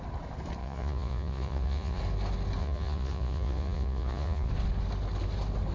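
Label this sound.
boat engine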